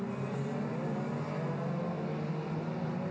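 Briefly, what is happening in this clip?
A pack of 1600cc autocross cars racing on a dirt track, several engines revving up and down at once as they slide through a corner.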